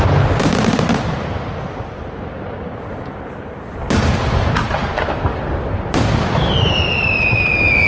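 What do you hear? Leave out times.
Aerial fireworks shells bursting with sharp bangs one after another, with a steady hiss between them.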